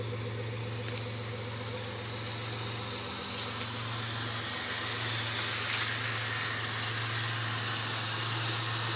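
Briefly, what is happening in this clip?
2002 Pontiac Grand Prix GTP's supercharged 3.8-litre V6 idling steadily.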